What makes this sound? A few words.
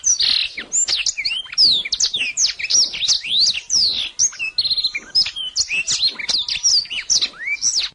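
canary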